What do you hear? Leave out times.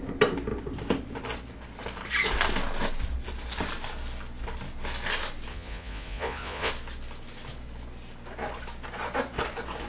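Foil trading-card pack wrapper crinkling and tearing under gloved hands, with clicks and a couple of sharp knocks from handling the cardboard box.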